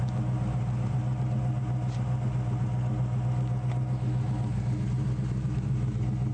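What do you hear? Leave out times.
1981 Chevrolet Camaro Z28's V8 exhaust at a steady idle, loud and even.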